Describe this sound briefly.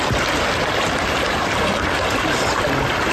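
Steady rush of a clear, shallow forest river flowing over rocks, with a few scattered footsteps on the dirt trail.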